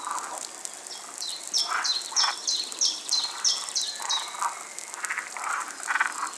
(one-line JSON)
{"title": "Stabulankiai, Lithuania, frog bubbles", "date": "2020-05-04 17:20:00", "description": "omni microphones just over the water...frogs eggs bubbling and tadpoles churning in the water", "latitude": "55.52", "longitude": "25.45", "altitude": "168", "timezone": "Europe/Vilnius"}